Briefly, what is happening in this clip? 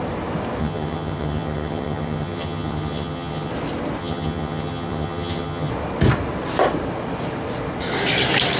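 Two sharp knocks.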